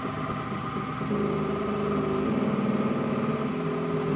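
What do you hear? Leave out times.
WMD25 bench milling machine converted to CNC.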